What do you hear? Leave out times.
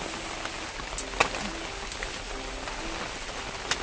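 Large wet leaves rustling as they are pulled and broken off the plants, with three sharp snaps spread through.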